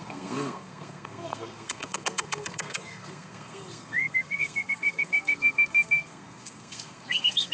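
A rapid run of about ten sharp clicks lasting about a second. Then a bird calls in a quick series of short, even-pitched notes for about two seconds, and a rising whistled note comes near the end.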